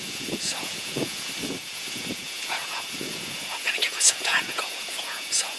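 Whispered speech in short, broken phrases, with a faint steady high hiss underneath.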